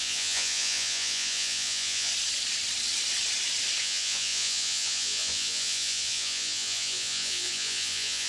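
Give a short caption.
Barracuda steaks frying in hot oil in a pan: a loud, steady sizzle whose level shifts a few times.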